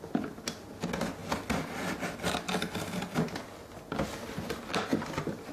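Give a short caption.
A cardboard shipping box being opened by hand: packing tape picked at and peeled off, cardboard flaps rustling, and the box scraping and knocking on the work mat in irregular bursts.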